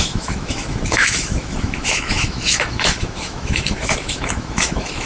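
A sheet of construction paper being folded in half and creased by hand, giving scattered soft crinkles and clicks.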